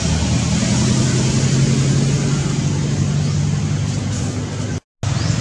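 Motor vehicle engine running nearby, a steady low hum. The sound cuts out completely for a moment near the end.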